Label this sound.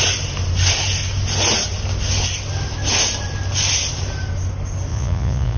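broom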